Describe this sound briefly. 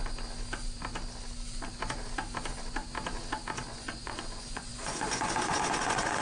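Bing model 130/275 live-steam toy engine and boiler with the steam turned down at the valve: a quieter hiss with a run of clicks.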